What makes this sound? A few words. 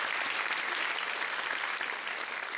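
audience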